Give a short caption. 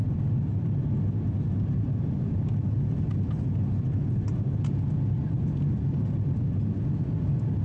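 Steady low rumble of cabin noise inside an Airbus A350-900, the airflow and engine noise heard from a passenger seat.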